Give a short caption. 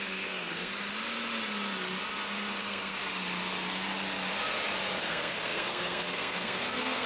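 Case IH 7230 Pro Stock pulling tractor's turbocharged diesel under full load, pulling the sled.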